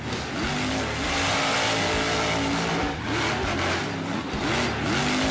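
Losi LMT RC monster truck's brushless electric motor and drivetrain whining, rising and falling in pitch as the throttle is pulsed, several times in quick succession in the second half.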